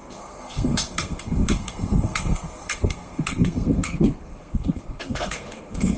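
A series of sharp, irregular clicks from a hand-held lighter being sparked at a gas wok burner, over low, uneven rumbling.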